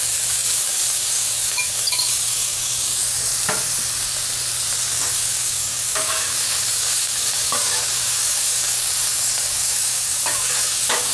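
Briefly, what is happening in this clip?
Diced onions and garlic sizzling in hot olive oil on a flat-top griddle: a steady frying hiss with scattered small pops.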